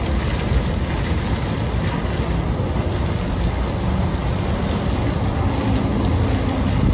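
Fountain jets splashing steadily into the pool, with a low rumble that swells near the end.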